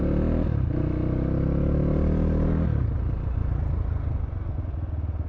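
Motorcycle engine heard from the rider's seat, accelerating with a rising pitch and a brief dip about half a second in, then easing off about two and a half seconds in to a lower, steady run.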